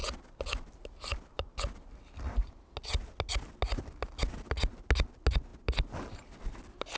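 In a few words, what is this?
wood scraping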